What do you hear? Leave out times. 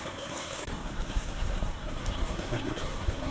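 Honey bees buzzing in a steady hum around their opened log hive, disturbed as comb is cut out. The hum swells louder several times.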